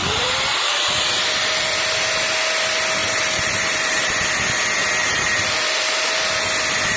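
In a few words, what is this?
angle grinder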